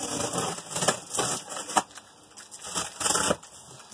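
Cardboard box being handled and torn open: crackling, scraping cardboard in stretches, with a sharp snap about two seconds in.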